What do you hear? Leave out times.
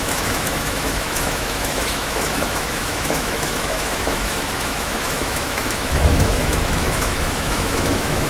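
Thunderstorm: steady rain with low rolls of thunder.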